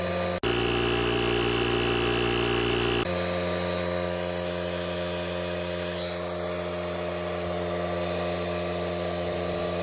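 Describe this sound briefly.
Parkside PKA 20-Li A1 cordless 20 V compressor running with a steady buzz, pumping air into a car tyre from about 1.25 bar toward its preset 2.2 bar cut-off.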